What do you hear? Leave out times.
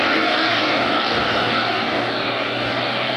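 4x4 engines revving hard while the vehicles spin and slide through mud.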